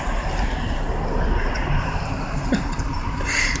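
Steady low outdoor rumble, with one short rising squeak about two-thirds of the way in and a brief rustle near the end.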